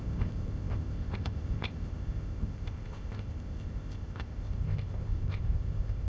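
Chewing a soft pastry with the mouth closed: faint, irregular mouth clicks over a low steady hum.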